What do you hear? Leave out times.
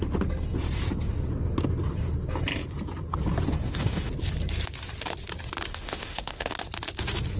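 Cardboard packaging being opened and handled.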